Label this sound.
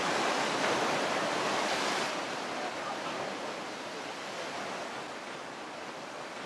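sea waves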